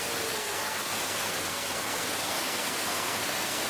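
Flood effect on a studio-tour subway set: a torrent of water rushing and cascading, a loud, steady rush of noise.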